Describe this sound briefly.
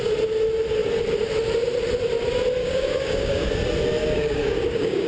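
Electric go-kart motor whining, its pitch rising and falling as the kart speeds up and slows through the corners, over a steady low rumble.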